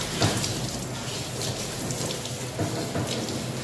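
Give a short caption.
Water from a handheld hose sprayer splashing steadily onto a Siberian husky's wet coat.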